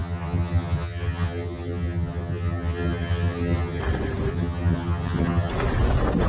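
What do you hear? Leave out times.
Wind rushing over the microphone of a camera carried by a skier moving downhill, with skis sliding on packed snow underneath.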